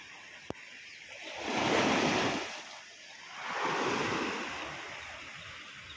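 Sea waves breaking and washing up a steep pebble shore, two surges about two seconds apart, the first the louder. A short sharp click sounds near the start.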